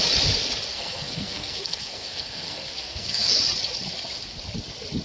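Seawater washing and splashing among the concrete tetrapods of a breakwater, with a swell of surf about three seconds in.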